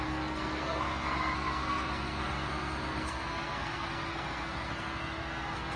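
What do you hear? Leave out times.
Street and construction-site engine noise: a steady low engine hum with held tones that drift slightly in pitch, typical of idling diesel vehicles or site machinery.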